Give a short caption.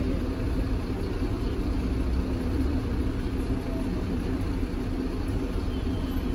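Steady rumble of a Tatra KT4D articulated tram heard from on board as it runs along the line: wheels on rails and running gear, even throughout.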